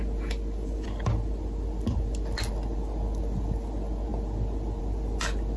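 A kitchen knife slicing canned luncheon meat out of its can over a plastic cutting board: a few short taps and clicks, the two loudest about a second and a half and two seconds in, over a faint steady hum.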